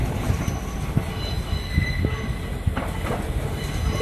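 Regional train approaching on curved track, its wheels squealing in thin high tones over a low rumble, with a few sharp clicks.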